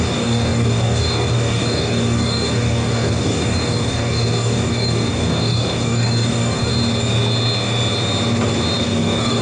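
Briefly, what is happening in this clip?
Rubber two-roll mixing mill running: a steady machinery drone with a low hum and a high whine, from the mill's motor and drive turning the rollers as they work a sheet of rubber compound.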